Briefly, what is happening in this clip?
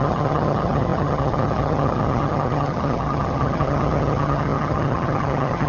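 A boat engine idling with a steady drone and hum that does not change.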